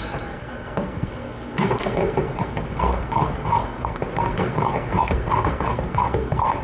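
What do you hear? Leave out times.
Phillips screwdriver turning the mounting screws out of a porcelain ceiling light fixture.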